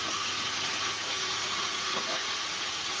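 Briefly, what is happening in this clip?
Large vertical band sawmill running and ripping logs: a continuous hiss of the blade cutting wood over a constant tone from the machine.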